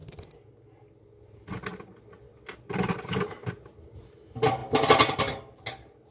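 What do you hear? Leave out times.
Irregular knocks, clicks and clatter of objects being handled, coming in uneven bursts with short quiet gaps between.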